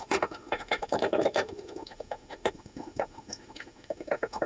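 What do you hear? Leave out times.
Small Phillips screwdriver backing screws out of a phone's plastic inner cover: quiet, rapid clicking and scraping as the bit turns, in three spells.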